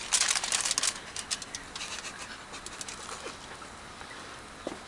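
Aluminium foil crinkling for about a second as a cookie is pulled off a foil-lined baking tray, followed by a few small clicks. A bird calls briefly near the end.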